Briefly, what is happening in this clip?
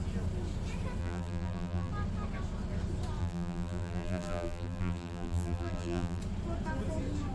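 City bus running, a steady low rumble of engine and road heard from inside the passenger cabin, with faint voices in the background.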